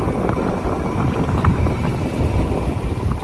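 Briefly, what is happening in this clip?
Wind buffeting the microphone, an uneven low rumble that swells and fades, with a few faint small knocks.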